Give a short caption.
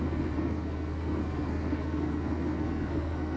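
Cabin sound on board a 1999 NovaBus RTS transit bus: its Cummins ISC inline-six diesel runs with a steady low drone.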